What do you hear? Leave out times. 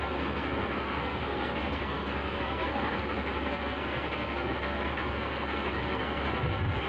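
Mobile crane's diesel engine running steadily, a constant low hum under an even mechanical noise.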